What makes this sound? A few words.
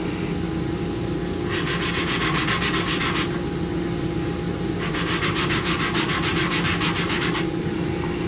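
pencil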